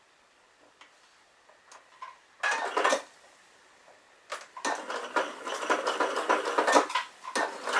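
Computerized sewing machine stitching a fabric strip. A short burst of stitches comes about two and a half seconds in, then stop-start runs of fast stitching, and near the end it settles into steady, continuous sewing at speed, the loudest part.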